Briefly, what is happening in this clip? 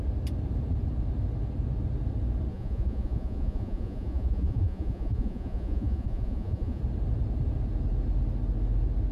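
Steady low rumble of a car on the move: engine and road noise heard from inside the cabin.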